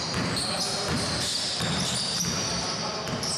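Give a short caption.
Basketball being dribbled on a wooden court, a run of bounces mixed with high shoe squeaks from players running.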